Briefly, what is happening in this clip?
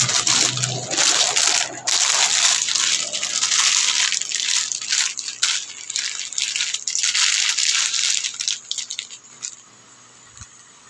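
Thin plastic packaging crinkling as it is handled and unwrapped, in three spells with short quiet pauses between.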